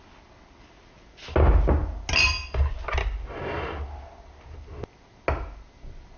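A loud knock about one and a half seconds in, then a metal knife clinking and scraping against a glass measuring cup as white plastisol is stirred, with another sharp knock about five and a half seconds in.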